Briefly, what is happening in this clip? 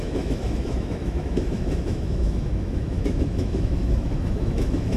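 BNSF mixed freight train's cars (tank cars, covered hoppers, gondolas) rolling past close by: a steady, unbroken rumble of steel wheels on the rails.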